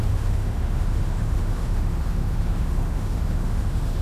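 Steady low background noise, an even rumbling hush with no distinct events.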